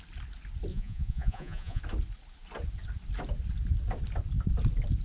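Wind gusting on the microphone, easing briefly midway, with small waves lapping irregularly against the boat's hull.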